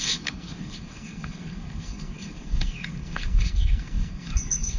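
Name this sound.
ambience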